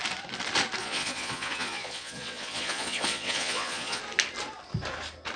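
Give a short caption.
Plastic bubble wrap crinkling and rustling as it is handled and pulled off a packaged item.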